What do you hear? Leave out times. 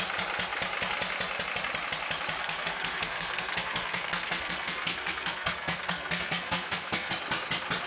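1978 Harley-Davidson Shovelhead V-twin running steadily at idle with a regular pulsing beat, the engine brought back to life after six years boxed up.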